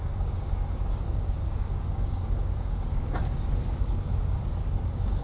Soundscapes > Urban
AMB EXT Autovia Camiones camino a Linares 250529 01
Exterior Ambience in front of the highway. You can hear people aproaching to their car, closing the door and leave. Also trucks on the left or behind the recorder. Recorded using Sony PCM M10's internal mics with Rycote fur.
road, coches, camiones, autovia, ambience, highway